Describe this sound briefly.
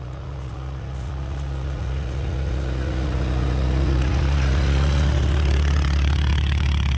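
2007 Yamaha Kodiak ATV's single-cylinder four-stroke engine running under load as it pushes deep snow with its plow, growing louder as it approaches, with a hiss of snow being shoved along.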